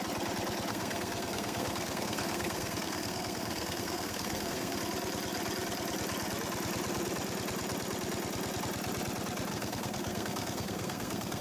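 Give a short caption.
Old stationary diesel engine running steadily and smoothly as it drives an irrigation water pump, with a rapid, even firing beat.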